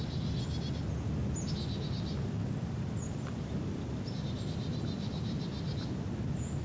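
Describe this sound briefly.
Small birds calling in the woods.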